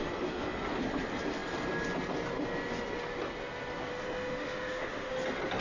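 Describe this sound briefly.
Running sound of a JR East 719 series electric multiple unit: a hum rising slowly in pitch through the whole stretch, with the wheels knocking over rail joints a few times.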